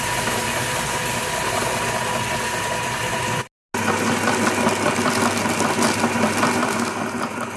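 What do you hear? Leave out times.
Electric-motor-driven meat grinder, belt-driven, running steadily with a constant whine as its auger crushes crisp snack chips.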